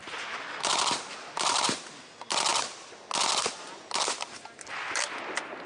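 Suppressed PTR CT5, a 9×19mm roller-delayed blowback carbine with a titanium VENT suppressor, firing about six short full-auto bursts in quick succession; the last two are briefer. Each burst is a fast run of muffled shots, quiet and like a staple gun.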